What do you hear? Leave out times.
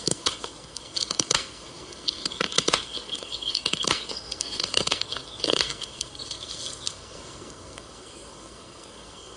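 A blade chopping and carving green hazel sticks into tent pegs: a run of sharp cuts and knocks into the wood.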